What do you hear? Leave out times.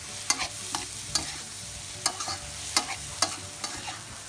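Fried rice sizzling in a steel wok while a metal ladle stirs and tosses it, scraping and clinking sharply against the pan many times at an irregular pace.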